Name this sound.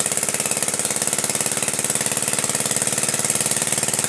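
air engine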